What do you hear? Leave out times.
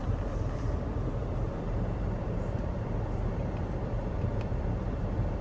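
Steady low cabin noise inside a 2020 Lexus RX 350 with the ignition on: the climate fan blowing while the SUV sits running.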